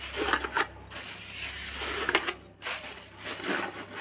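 Thin plastic carry bags rustling and crinkling as they are pushed by hand into a cut-open plastic bottle, in irregular crackles.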